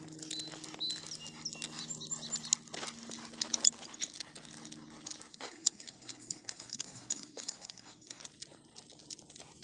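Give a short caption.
Rustling and crackling of dogs and footsteps moving through tall grass and brush, with many small sharp crackles.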